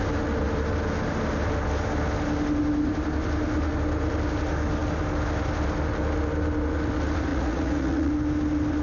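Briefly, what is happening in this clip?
Amphibious gyroplane in flight, heard from a camera mounted on the aircraft: its engine and propeller run in a loud, steady drone.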